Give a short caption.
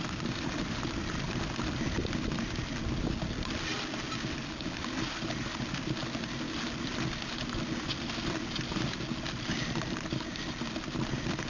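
Steady rushing, crackling noise of a mountain bike riding a rough dirt singletrack, with scattered knocks and rattles from the bumps in the trail.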